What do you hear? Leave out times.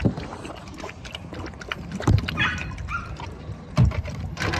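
XL American Bully puppies barking and yipping in short bursts.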